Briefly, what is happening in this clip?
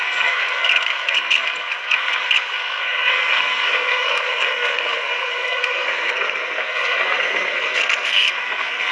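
Komatsu crawler bulldozer working: a steady mechanical drone with continuous clanking and rattling of its steel tracks.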